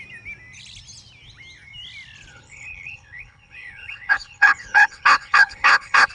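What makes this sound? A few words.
turkey call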